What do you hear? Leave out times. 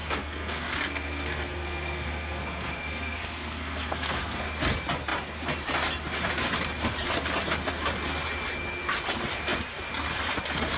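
A scrapyard grapple machine's engine runs with a steady low drone while its claw crushes a white sports car. The car's body panels crack and crunch in repeated sharp impacts.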